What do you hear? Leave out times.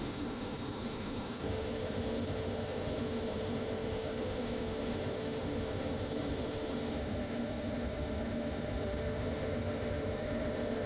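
Centre lathe running with a tool cutting a high tensile steel piston, a steady machine hum under the hiss of the cut as chips come off.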